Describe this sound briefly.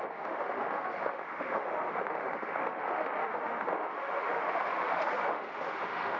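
Jet airliner engines running.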